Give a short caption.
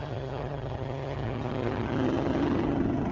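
AgustaWestland AW159 Wildcat helicopter flying overhead, its rotor beating rapidly over the turbine noise.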